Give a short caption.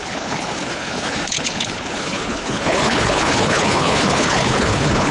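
Sea water washing in the shallows.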